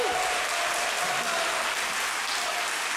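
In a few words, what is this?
applause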